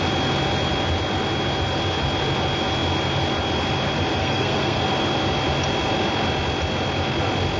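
Steady flight-deck noise of a Boeing E-3D Sentry in flight: a constant rush of air and engine noise from its four CFM56 turbofans, with a thin high whine and a low hum underneath.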